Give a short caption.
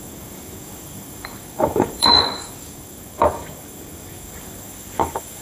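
Small glass essential-oil bottles being set down on a hard surface: about eight short knocks and clinks.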